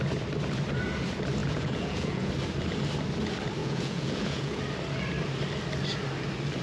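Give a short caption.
Steady rumble of a bicycle riding along a gravel path: tyres rolling over the loose surface, with wind buffeting a handlebar-mounted microphone.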